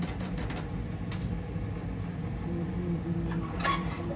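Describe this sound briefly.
Egg frying in oil in a small pan on a gas stove, with scattered crackles over a steady low kitchen hum.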